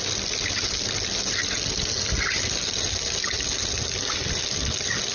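Water running steadily from a wall pipe and splashing onto a concrete drain.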